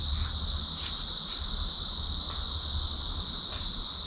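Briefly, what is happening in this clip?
Crickets trilling in one steady, unbroken high-pitched chorus, over a low rumble, with a few faint scattered ticks.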